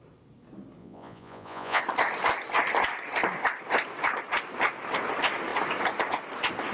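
Audience applauding. It starts about one and a half seconds in after a brief hush and continues as steady clapping.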